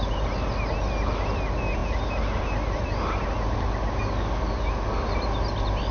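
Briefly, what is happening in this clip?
A family of geese calling on the water: many short, high peeps, typical of goslings, scattered throughout, over a steady low rumble.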